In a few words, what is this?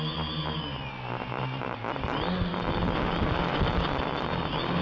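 quadcopter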